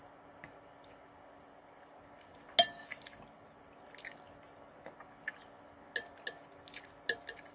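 Someone eating microwaved canned pasta: a spoon clinks sharply against the dish about three seconds in, followed by several lighter clinks and quiet chewing.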